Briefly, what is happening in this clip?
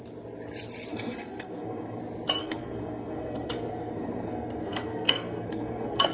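A steel spoon knocks, clinks and scrapes against a plastic bowl and the rim of a steel pot as thick batter is scraped out onto cauliflower.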